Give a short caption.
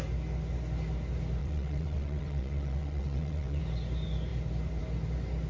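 Engines of the car ferry KMP Pulo Tello running with a steady low drone, heard from the deck.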